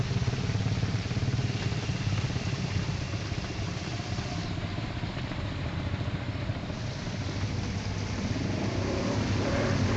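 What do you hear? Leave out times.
Vehicle engine running, heard from inside the cabin, under a steady hiss of heavy rain and water on the flooded road.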